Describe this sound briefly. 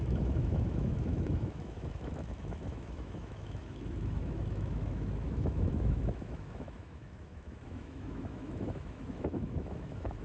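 Boat engine running steadily while under way, mixed with wind buffeting the microphone and water rushing past the hull, the rumble swelling and easing in gusts.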